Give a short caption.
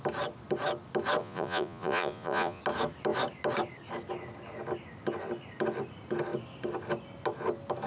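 A hand scraper rasping back and forth over a hard fill stick patch on a wooden cabinet edge, scraping the slightly high filler down flush with the wood.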